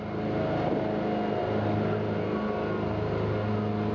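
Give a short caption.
Tour motorboat's engine running steadily under way, heard from on board.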